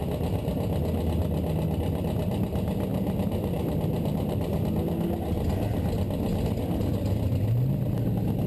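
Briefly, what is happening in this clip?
The 1952 Streets Manning Special's Ford flathead V8 running loudly.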